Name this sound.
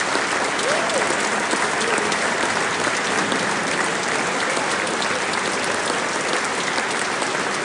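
applause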